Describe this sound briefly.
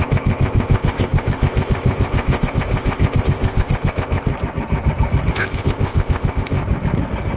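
Small outrigger fishing boat's engine idling, a steady rapid chugging beat throughout.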